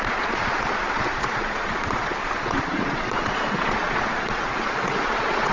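Audience applauding: a steady wash of many hands clapping, with single claps standing out here and there.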